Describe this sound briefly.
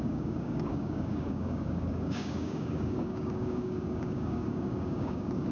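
Bus engine running and road noise heard inside the cabin while driving.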